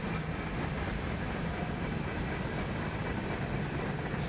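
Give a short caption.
Freight cars (boxcars and hoppers) rolling steadily past: a loud, continuous rumble and rattle of steel wheels on the rails, with occasional clicks.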